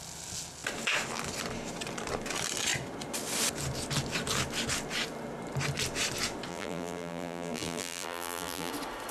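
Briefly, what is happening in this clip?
A kitchen knife cutting raw chicken thigh on a plastic cutting board.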